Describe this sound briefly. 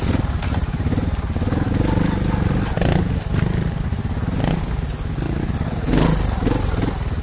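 Trials motorcycles ridden slowly over a rocky trail: engines running at low revs, with frequent sharp clicks and knocks of stones under the tyres.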